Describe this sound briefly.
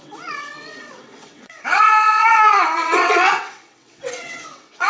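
Cats meowing in protest at being bathed.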